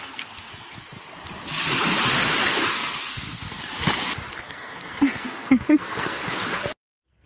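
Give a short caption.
Gusty wind and surf noise at the seashore, swelling and fading unevenly.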